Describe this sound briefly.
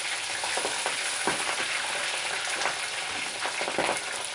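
Breaded chicken drumsticks deep-frying in a saucepan of hot oil: a steady sizzle with scattered sharp pops of spattering oil.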